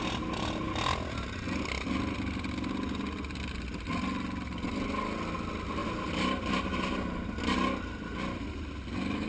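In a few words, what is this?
ATV engine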